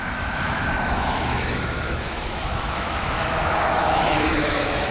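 Road traffic passing close by: a pickup truck and then another car go past, tyre and engine noise swelling as each goes by, twice, over a steady low rumble.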